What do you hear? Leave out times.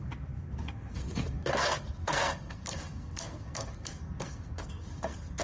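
A metal rod poking and scraping through charcoal embers in a rusty steel fire tray, making a scattered run of clinks and scrapes.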